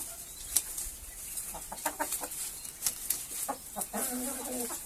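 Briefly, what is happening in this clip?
Domestic chickens clucking softly while feeding.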